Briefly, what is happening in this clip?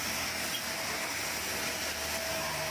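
Steady traffic on a rain-wet road: small motorcycles and cars passing, their engines over a continuous hiss of tyres on wet asphalt.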